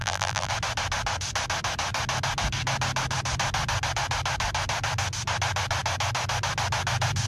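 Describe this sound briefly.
Spirit box hissing radio static, chopped into a rapid, even pulse as it sweeps through stations, over a low steady hum.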